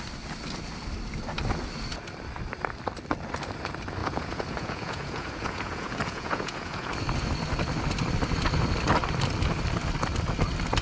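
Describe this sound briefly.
Mountain bike riding down a downhill trail: wind noise on the microphone over a steady rumble of tyres on dirt, with frequent rattling clicks from the bike.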